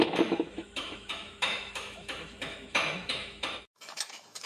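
Hammer blows on metal, about three a second, each with a short metallic ring. Near the end the sound cuts off abruptly and lighter, quicker metal taps follow.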